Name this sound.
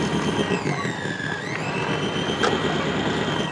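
model boat motor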